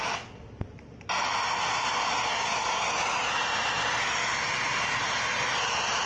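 FM radio static hissing steadily from the built-in speaker of a WS858 wireless karaoke microphone, which is tuned to no station. The hiss cuts out for under a second near the start, with a single click in the gap, then comes back.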